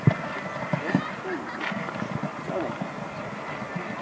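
A person coughing a couple of times close to the microphone, over faint voices in the background.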